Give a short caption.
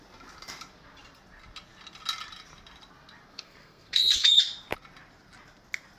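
Alexandrine parakeets calling.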